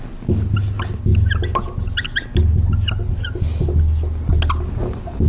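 Dry-erase marker squeaking on a whiteboard while a word is written: a string of faint, short, high squeaks and small taps.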